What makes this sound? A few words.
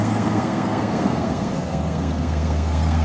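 truck engine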